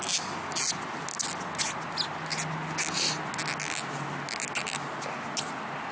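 Cotton swab being worked through a small carburetor part by hand: soft, irregular scratchy rubbing and handling noises, a dozen or so brief scrapes.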